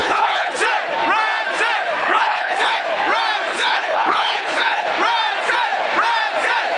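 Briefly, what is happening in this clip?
Concert crowd shouting and chanting together.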